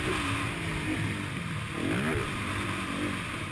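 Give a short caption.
Small quad (ATV) engine ridden hard on a dirt track.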